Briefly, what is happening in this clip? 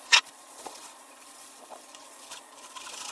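Cloth rag rubbing and wiping over a sealed OSB tabletop, with a faint steady hum underneath.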